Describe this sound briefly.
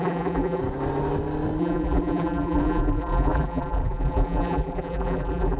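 Sport motorcycle engine heard onboard at track speed, its revs climbing and dropping repeatedly through the gears.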